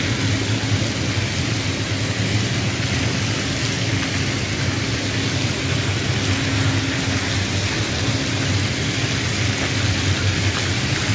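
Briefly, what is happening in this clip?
Steady low machinery drone that does not change, with an even hiss over it.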